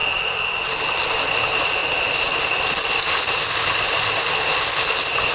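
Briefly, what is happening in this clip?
Night insects trilling in one steady high tone.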